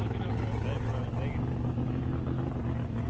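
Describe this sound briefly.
Toyota Supra's big-single-turbo 2JZ inline-six idling steadily, with faint voices in the background.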